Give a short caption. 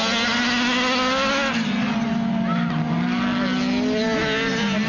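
Autocross race cars' engines running hard on a dirt track, their note climbing and dropping again and again as they accelerate and lift for the bends.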